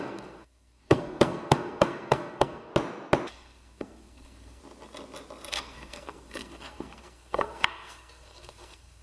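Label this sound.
chisel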